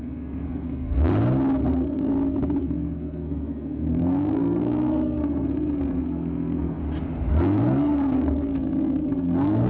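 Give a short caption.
Truck engine revving hard again and again, its pitch climbing and dropping back with each burst, as a high-centered pickup is worked free of a gravel mound.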